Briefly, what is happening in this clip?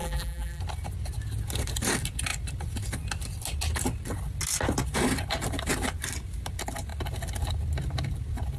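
Scattered small clicks, taps and scrapes of acrylic pieces, small metal bolts and nuts being handled and fitted by hand.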